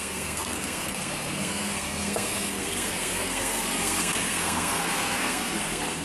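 A motor vehicle passing on the road, its engine and tyre noise swelling over several seconds and easing off near the end. A few light clicks sound over it.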